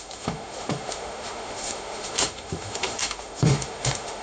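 Plastic clicks and taps as an LCD panel's plastic frame is fitted over the backlight and diffuser sheets and the assembly is handled, with a heavier knock about three and a half seconds in.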